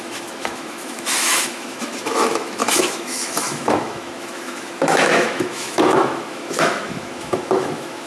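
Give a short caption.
Cardboard packaging being handled: flaps of a shipping box opened and a boxed iPad 2 slid out of its cardboard insert, with irregular scraping and rustling and several sharp knocks.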